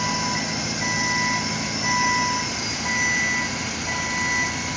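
Backup alarm on a yellow forklift beeping about once a second, each beep about half a second long, over the vehicle's engine running as it moves.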